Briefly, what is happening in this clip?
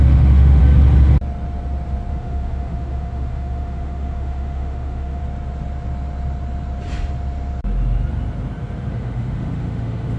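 Diesel train engine running with a steady low hum.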